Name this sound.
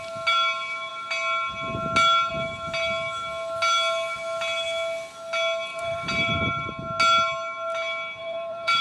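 locomotive bell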